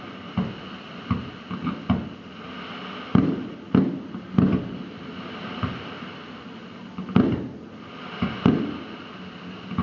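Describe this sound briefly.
Aerial fireworks shells bursting in a long irregular series of loud bangs, often several in quick succession, over a continuous hiss.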